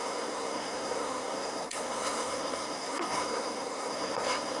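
Kitchen knife chopping vegetables on a small plastic chopping board: three sharp taps a little over a second apart, over a steady hiss.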